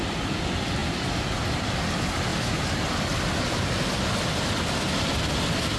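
Steady rushing roar of the Youghiogheny River's falls and rapids, strongest in the low range.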